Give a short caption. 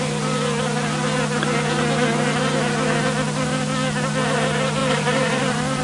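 Honeybees buzzing, a faint drone whose pitch wavers up and down, over a steady low hum.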